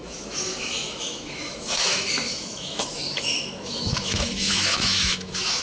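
Handling noises from a plastic fish-food container and the phone being moved about: a sharp click about one and a half seconds in, then a run of knocks and rustles.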